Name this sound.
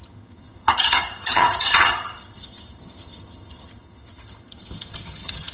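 frying pan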